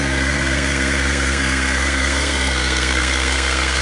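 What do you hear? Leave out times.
2020 BMW S1000RR's inline-four engine idling steadily through an Akrapovic slip-on exhaust just after a cold start.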